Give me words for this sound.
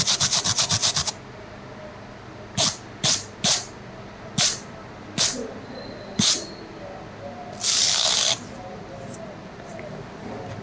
Soundscapes > Indoors
Clean scratch surface
just used sound of the teeth of the comb.